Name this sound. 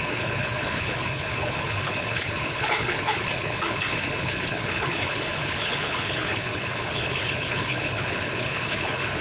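machine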